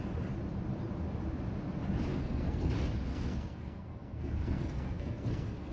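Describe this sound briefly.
Volvo B7R LE city bus with a Marcopolo Viale body, moving, its diesel engine giving a steady low drone over body rattle.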